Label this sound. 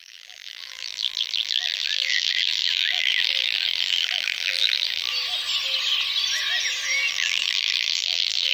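birds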